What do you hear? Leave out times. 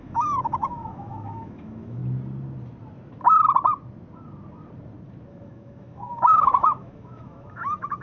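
Zebra dove (perkutut) cooing.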